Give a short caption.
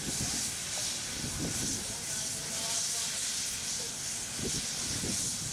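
Steam locomotive, a 1923 Montreal Locomotive Works 0-6-0 switcher (Essex Terminal Railway No. 9), hissing steam steadily while it stands, with uneven low rumbles underneath.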